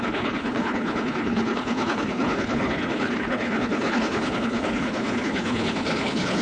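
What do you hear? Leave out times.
Steam locomotive working hard as it hauls a train, its exhaust and running gear making a steady, dense noise.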